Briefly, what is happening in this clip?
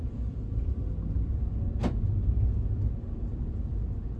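Steady engine and road rumble heard inside the cabin of a moving shuttle van.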